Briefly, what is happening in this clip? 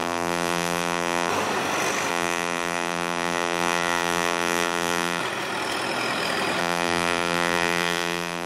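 Long-tail boat's engine running as the boat passes on the canal.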